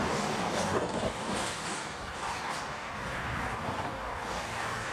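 Diesel-hauled freight train approaching slowly: a steady rumble and running noise from the locomotives and cars, with a low engine hum that grows in the second half and a few faint clicks.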